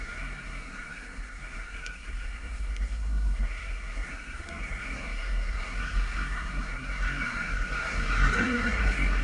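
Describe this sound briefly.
Snowmobile engine running hard through deep powder snow, its pitch rising and falling again and again as the throttle is worked.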